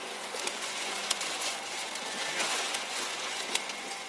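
Rain and hail pelting a vehicle's roof and windshield, heard from inside the cab: a steady hiss with scattered sharp knocks from larger hailstones striking.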